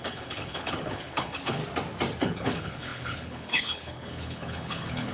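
Metal hand tools clinking and knocking on a car's front suspension and engine bay, with one loud metallic clank about three and a half seconds in that rings briefly. A low steady hum starts near the end.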